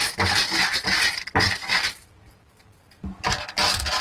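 Wooden spatula stirring chana dal (split Bengal gram) in a metal frying pan, the lentils rattling and scraping against the pan as they roast on low heat. The stirring stops for about a second midway, then starts again.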